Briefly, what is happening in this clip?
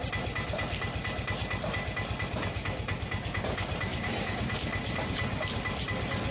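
An engine running steadily with a fast, even beat, with a broad knife blade rasping as it scrapes the scales off a large grouper.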